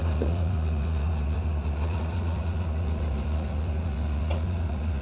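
Rock buggy engine running steadily, a low even drone.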